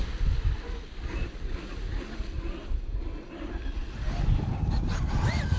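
Traxxas UDR RC truck's brushless electric motor whining briefly up and down in pitch as the truck drives slowly on concrete, over a steady low rumble.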